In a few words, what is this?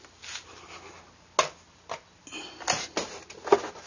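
engine cover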